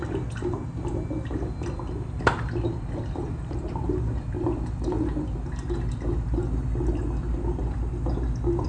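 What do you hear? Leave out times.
Water running out of a water dispenser's rear drain tube and splashing steadily into a glass jug as the tank is drained.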